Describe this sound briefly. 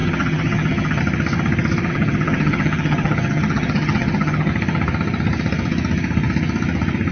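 An engine idling steadily, a constant motor hum that does not change.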